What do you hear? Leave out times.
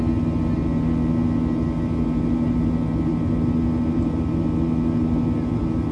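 Boeing 737-800's CFM56-7B jet engines at high thrust, heard inside the forward cabin: a steady rush with several fixed buzzing tones, the 'buzzsaw' noise of the fan blade tips running supersonic.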